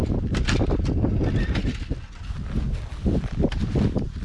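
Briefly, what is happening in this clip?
A hiker's footsteps on dry grass and forest floor.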